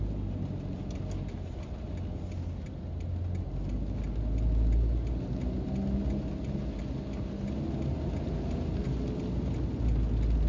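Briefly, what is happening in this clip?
Car driving in the rain, heard from inside the cabin: a low engine and road rumble with the hiss of tyres on wet asphalt, and scattered ticks of raindrops on the glass.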